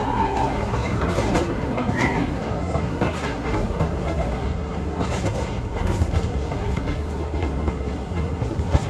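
Small open-carriage joy-ride train running on narrow track, heard from on board: a steady rumble with the wheels clicking over the rail joints.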